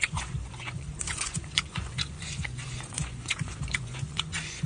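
Close, crisp crunches and snaps of fresh green vegetable stems being broken and bitten, several a second and irregular.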